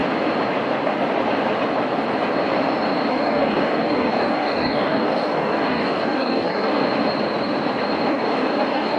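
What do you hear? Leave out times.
Intermodal freight cars rolling across a steel truss trestle, a steady rumble and clatter.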